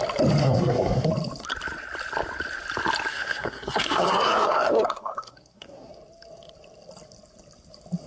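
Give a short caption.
Underwater sound picked up by a camera held just below the sea surface.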